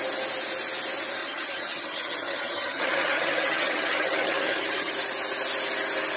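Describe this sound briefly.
Vertical band saw on a log carriage, driven by a Fuso truck engine, running steadily as it saws a teak log.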